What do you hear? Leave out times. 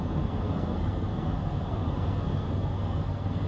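Single-engine light airplane's piston engine and propeller droning steadily, heard from inside the cockpit in cruise flight, with rushing air noise over it.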